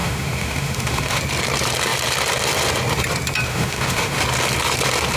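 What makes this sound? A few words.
boiling pot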